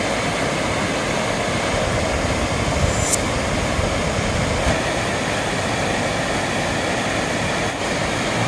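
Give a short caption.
Mountain stream rushing over boulders and pouring in small waterfalls into rock pools: a steady, even rush of water.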